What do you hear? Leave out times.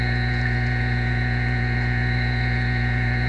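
Steady electrical hum on a nest camera's audio feed, with a faint, slightly wavering high-pitched whine over it.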